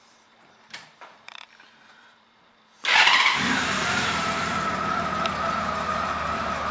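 A few light clicks, then about three seconds in the 1999 Honda Valkyrie's 1520 cc flat-six engine starts abruptly and settles into a steady idle.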